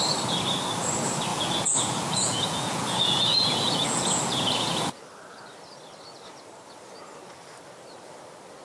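Small birds chirping in short calls over a steady outdoor background hiss. The sound cuts off abruptly about four and a half seconds in, leaving only faint low noise.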